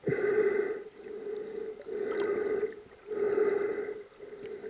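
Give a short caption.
Snorkeler breathing in and out through a snorkel tube.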